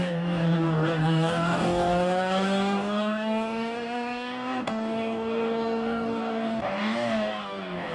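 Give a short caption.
Hillclimb race car engines running at high revs, the pitch climbing under acceleration and dropping sharply at each gear change or lift off the throttle.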